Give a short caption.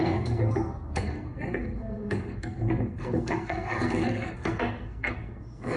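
Hands fitting and tightening a clamp on a metal stand rod.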